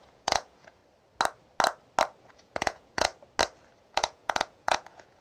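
Long fingernails tapping on the hard plastic case and clear lid of a round eyeshadow compact: about a dozen sharp clicking taps, loosely grouped in threes, with quiet between them.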